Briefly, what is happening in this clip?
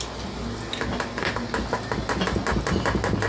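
Round metal flour sieve shaken and tapped by hand to sift flour.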